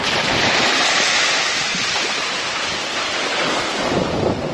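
Small waves breaking and washing up the beach, one surge swelling about a quarter second in and easing off over the next couple of seconds, with wind buffeting the microphone.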